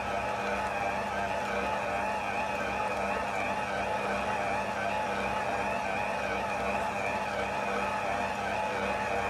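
Household stand mixer's motor running steadily with an even hum, its attachment kneading a thick paste of pollen, honey and powdered sugar in a steel bowl.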